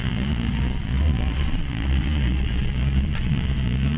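Classic race cars' engines running at speed in a steady drone, one engine note climbing in pitch near the end. A brief click a little past three seconds in.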